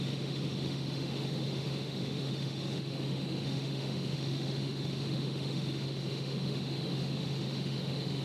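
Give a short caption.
Helicopter in cruising flight heard from inside the cabin: a loud, steady drone of rotor and engine with a steady high whine above it.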